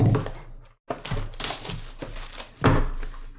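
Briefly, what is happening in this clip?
Cardboard trading-card hobby box being handled and opened: irregular thunks, scrapes and rustles.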